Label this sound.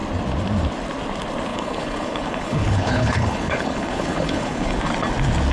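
camp stove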